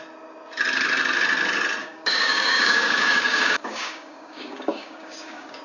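A small wooden pipe part spinning on a wood lathe is being sanded. Two rubbing hisses of about a second and a half each, then quieter running near the end.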